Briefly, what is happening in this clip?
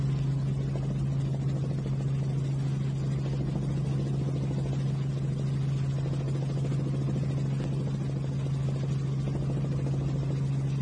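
Light helicopter's engine and rotors droning steadily, heard from inside the cabin: a loud, constant low hum that holds one pitch.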